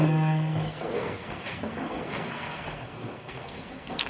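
A group of people getting up from their seats in a room: chairs shifting and clothes rustling, with indistinct voices. A steady drawn-out tone sounds for about the first second.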